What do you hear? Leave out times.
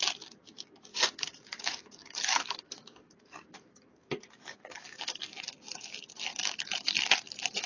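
Foil trading-card pack wrappers crinkling and crackling in hands in irregular bursts.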